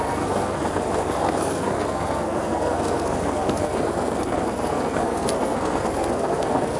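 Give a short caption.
Supermoto motorcycle engine running steadily while the bike is ridden, with wind rushing over the microphone.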